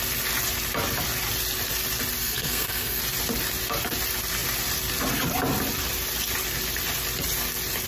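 Shell-on shrimp sizzling in garlic butter in a skillet while a wooden spatula stirs and tosses them, knocking and scraping against the pan a few times, the sharpest knock about a second in.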